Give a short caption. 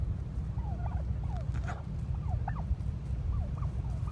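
A flock of wild turkeys calling softly to one another, many short clucks with quick pitch slides, over a low steady rumble.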